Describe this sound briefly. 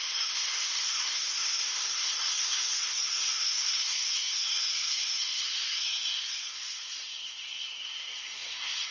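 Double Fairlie steam locomotive Merddin Emrys blowing off steam with a loud hiss.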